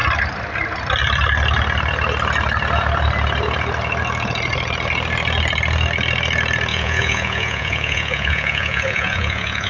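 Massey Ferguson 240's three-cylinder diesel engine running steadily under load as the tractor pushes loose soil with its front blade, with a grainy clatter over the low rumble. It gets louder about half a second in.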